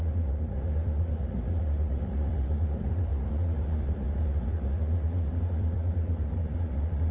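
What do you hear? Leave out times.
A ship's engine running steadily while underway: a constant low drone.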